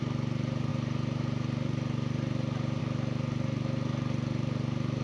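A small engine running steadily at a constant speed: a low hum with a fast, even pulse.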